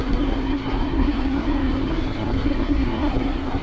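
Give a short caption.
Inside E217-series commuter train motor car MoHa E217-1 running at a steady speed: a constant pitched hum from the MT68 traction motors and their Mitsubishi IGBT inverter drive, over a continuous rumble of wheels on rail.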